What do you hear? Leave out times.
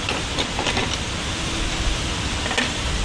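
Wheat pouring from a semi grain trailer's hopper gate through the steel grate into an elevator pit: a steady hiss, opened by clanks and rattles as the gate is cranked open.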